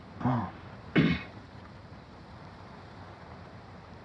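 A man clears his throat twice: a short low voiced one about half a second in, then a sharper, harsher one just after a second.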